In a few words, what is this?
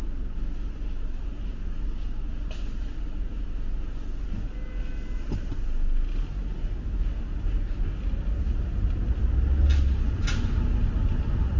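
road traffic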